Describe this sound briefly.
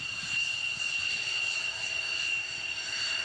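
Jet turbine running steadily: a high, even whine with fainter higher overtones above it, over a low fluttering rumble.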